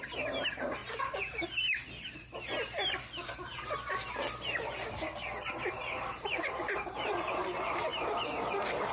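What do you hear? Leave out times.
Several chickens clucking in short, overlapping calls.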